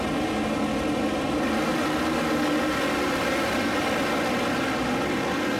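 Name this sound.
motorcycles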